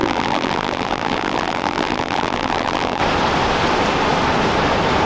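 Steady, even rush of flowing water from a spring-fed stream.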